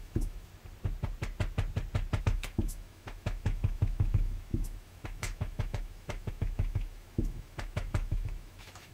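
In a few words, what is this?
ink dauber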